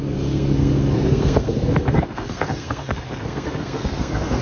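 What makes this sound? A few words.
motorboat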